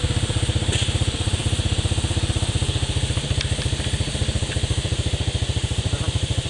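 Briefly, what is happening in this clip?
A motor vehicle's engine idling steadily: a low, fast-pulsing drone that holds the same level throughout.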